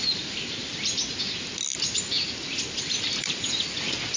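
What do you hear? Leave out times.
Small birds chirping, with short high calls scattered throughout over a faint outdoor hiss.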